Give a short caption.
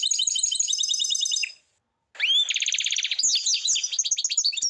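Agate canary singing: long phrases of fast trills and rolling repeated high notes, broken by short pauses.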